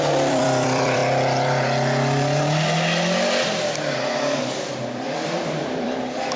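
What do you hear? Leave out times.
Renault 5 rally car engine driven hard, its pitch climbing and dropping several times as it accelerates, shifts gear and lifts off for the bends, with several sharp cracks along the way.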